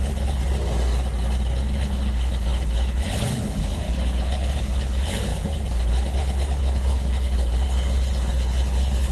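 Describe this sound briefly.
Car engine idling with a deep, steady rumble, from the Chevrolet Chevelle Laguna S-3 it sits beside.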